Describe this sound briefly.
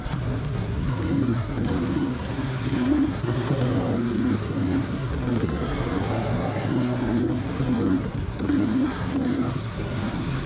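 GasGas EC250 two-stroke dirt bike engine ridden hard.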